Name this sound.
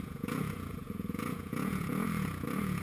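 engine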